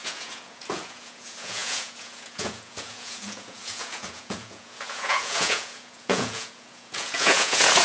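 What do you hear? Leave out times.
Packing material and plastic-bagged parts being handled in and around a cardboard box: irregular crinkling and rustling of plastic and paper, with cardboard scrapes and knocks.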